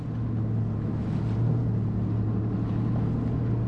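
Jet ski engine running steadily, a constant low drone with wind and water noise over it.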